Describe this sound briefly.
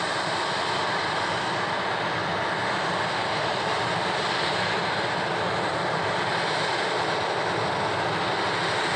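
Boeing 737-800's twin CFM56-7B jet engines running close by as the airliner moves along the ground.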